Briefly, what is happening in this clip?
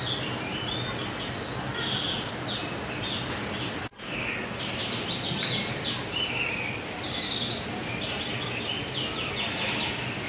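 Birds chirping in short twittering clusters over a steady background hiss.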